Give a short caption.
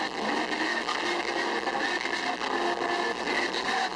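A huge crowd of worshippers shouting praise all at once: a loud, dense mass of many voices with no single word standing out.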